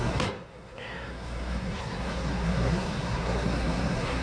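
Steady workshop background noise with a low hum. About half a second in it is broken by a sharp click and a brief drop in level, then the same steady noise resumes.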